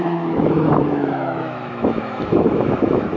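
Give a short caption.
Two cars drive past at speed.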